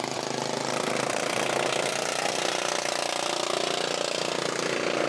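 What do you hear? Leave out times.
Racing lawn mower's engine running hard as the mower passes close by, its pitch rising and falling.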